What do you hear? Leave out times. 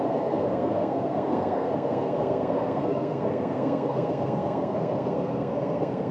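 Airbus A340-300's four CFM56 turbofan engines spooling up for takeoff.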